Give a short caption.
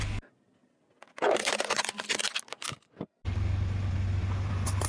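A car tyre rolling slowly over small objects and crushing them in a run of short takes that start and stop abruptly: crackling and crunching.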